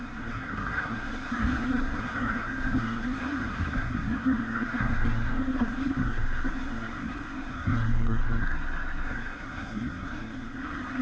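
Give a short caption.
Yacht under way at sea: water rushing and slapping against the hull, with a steady low hum and irregular louder surges.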